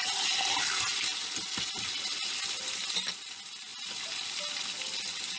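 Beef shank slices sizzling in hot olive oil in a frying pan as a third raw slice is laid in. The hiss is loudest for the first three seconds, then drops lower after a light click.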